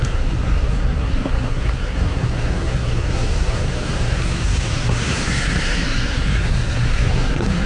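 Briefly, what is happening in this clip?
Street traffic on a rain-wet road.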